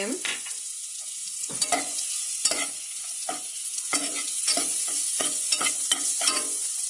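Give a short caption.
Grated garlic and chopped onion frying in melted butter with a steady sizzle, while a steel spoon stirs and scrapes against the pan, making many short scrapes and taps.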